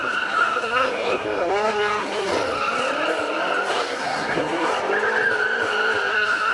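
Car doing a burnout: the rear tyres spin on the tarmac with a steady high squeal while the engine is held at high revs, its pitch wavering up and down. The squeal grows louder in the second half.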